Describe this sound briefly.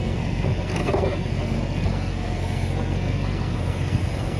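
Kioti DK4510 tractor's diesel engine running steadily at an even speed, with a few sharp knocks of metal work.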